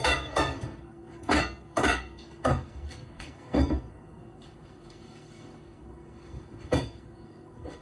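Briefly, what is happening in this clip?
Scattered knocks and clinks of bowls and utensils being handled on a kitchen counter, coming in clusters with pauses between, over a faint steady hum.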